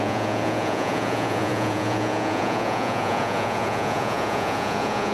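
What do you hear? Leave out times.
Diesel engines of a beet-hauling lorry and farm tractors running steadily, a continuous low drone.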